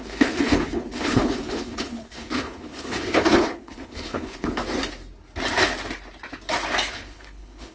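Belongings being rummaged out of a metal storage trunk: irregular rustling and crinkling of plastic bags and cloth, with scattered knocks of items against the trunk.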